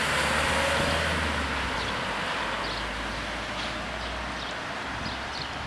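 Small flatbed truck driving past, its engine drone loudest about a second in and then fading away.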